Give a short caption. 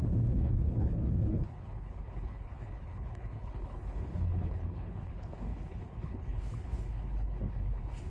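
Car moving along a road, heard from inside the cabin: a steady low road and engine rumble.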